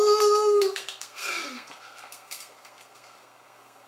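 A man's wordless voice: one held note of about a second, then a shorter note that slides down in pitch, with a few sharp clicks among them.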